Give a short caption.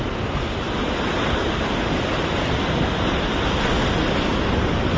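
Ocean surf breaking and washing over jetty rocks.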